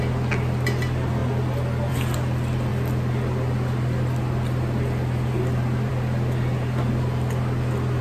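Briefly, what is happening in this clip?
Steady low machine hum with a faint hiss, as of a fan running in a small room.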